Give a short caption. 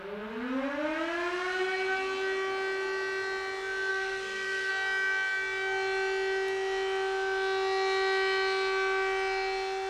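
A siren sounding.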